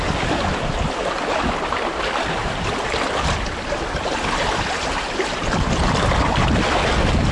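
Sea water washing against the rocks, with wind on the microphone that gets stronger in the last two seconds.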